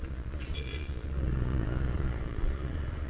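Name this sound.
motorcycle engine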